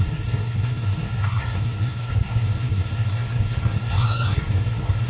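Newborn kitten squeaking three times, short high-pitched mews that rise and fall: a faint one near one and a half seconds in, then two louder ones near the end, over a low steady rumble.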